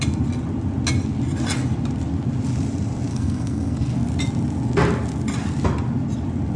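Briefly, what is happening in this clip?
Metal spatulas scraping and clinking on a flat iron teppan griddle.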